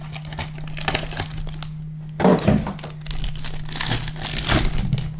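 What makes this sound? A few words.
foil wrapper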